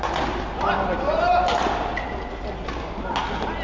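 Badminton rally: sharp shuttlecock hits off racket strings, four or so spaced irregularly, with a shoe squeak on the court floor between them. Hall background noise runs under it.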